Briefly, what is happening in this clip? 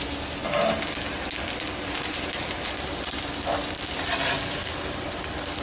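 Breaded coconut-crusted salmon fillets sizzling and crackling in hot oil in a cast-iron skillet as they are turned with metal tongs.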